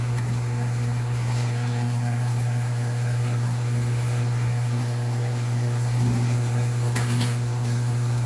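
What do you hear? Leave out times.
Breaded chicken cutlets frying in hot pomace olive oil in a cast-iron skillet.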